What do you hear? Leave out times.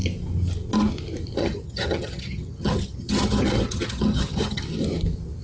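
A person eating McDonald's French fries.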